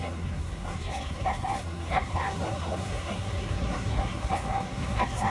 "シャッター昇降中です ご注意ください"
"Please note that the shutter is moving up and down."
A building in Japan closes its shutters, and a pre-recorded female voice alerts anyone nearby to take notice.